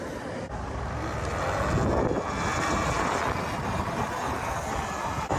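Road traffic and wind rushing over the microphone while riding an electric bike beside a busy road; a vehicle passes with a swell of noise about two seconds in, then a steady rush.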